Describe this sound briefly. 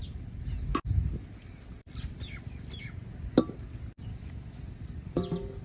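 Hens clucking and small birds chirping over a faint steady background.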